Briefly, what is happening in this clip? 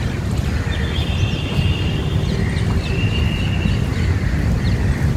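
Outdoor ambience.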